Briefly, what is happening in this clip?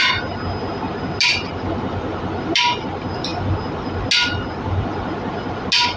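Hammer blows on a driver tool, tapping a new exhaust valve seat into its bore in a diesel cylinder head.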